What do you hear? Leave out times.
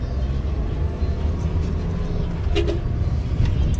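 Engine and road noise heard inside a moving car: a steady low rumble.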